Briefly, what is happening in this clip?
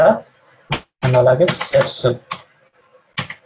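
Computer keyboard keys pressed while typing a short entry.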